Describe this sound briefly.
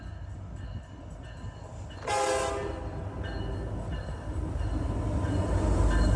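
Freight diesel locomotive's air horn blowing as the train passes through a station.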